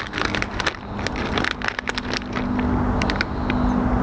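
Plastic corn-chip bag crinkling and crackling as it is handled, in quick irregular rustles that thin out after about three seconds. A steady low hum runs underneath and grows a little stronger partway through.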